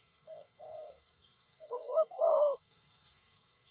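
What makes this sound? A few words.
dove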